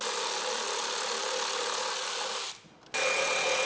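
Power driver running twice in steady spurts of about two and a half seconds, with a short pause between, backing out the screws that hold a motorcycle's chin spoiler; the second run carries a higher whine.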